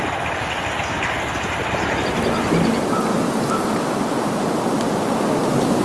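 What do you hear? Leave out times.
Outdoor ambience.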